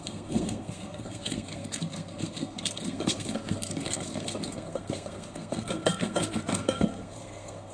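Lemon half twisted back and forth on a plastic hand citrus reamer: rapid, irregular rubbing strokes that stop about seven seconds in, followed by a couple of light knocks near the end.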